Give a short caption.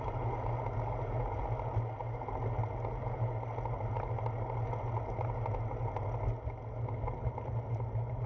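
Steady wind rumble and road vibration on a bicycle's handlebar-mounted GoPro Hero 4 while riding along a paved road.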